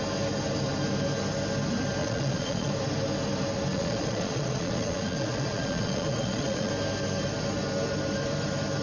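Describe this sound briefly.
CNC milling machine's spindle cutting an insole blank, with dust extraction at the cutter head: a steady machine whine over an even rushing noise.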